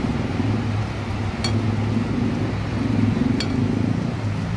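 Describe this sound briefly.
Roadside traffic noise.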